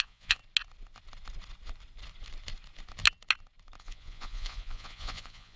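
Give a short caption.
Mountain bike ridden fast along a dirt trail.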